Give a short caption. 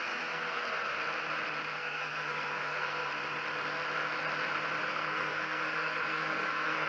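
Honda CBR1000RR's inline-four engine running at a steady speed, its pitch unchanging, heard from an onboard camera under a steady rush of wind and road noise.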